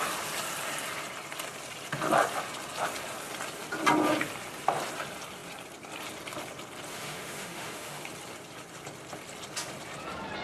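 Chicken drumsticks sizzling and simmering in tomato sauce in a stainless steel wok. A spatula scrapes and knocks against the pan a few times between about one and a half and four and a half seconds in.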